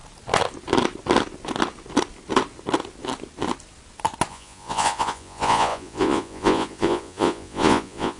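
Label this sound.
chalk chewing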